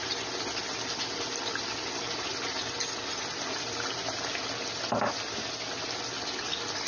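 Chicken liver gravy bubbling and sizzling faintly in a pan, with a brief loud double tap about five seconds in.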